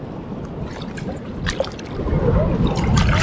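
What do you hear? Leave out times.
Shallow river water sloshing and gurgling around a landing net held in the current, with an American shad splashing in the net.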